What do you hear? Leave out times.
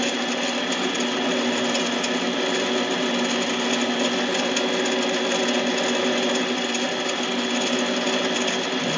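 Harbor Freight 7x10 mini lathe running at a steady speed with an even whine from its motor and drive, while the tool takes a light cut off the top of a Husqvarna 272 piston.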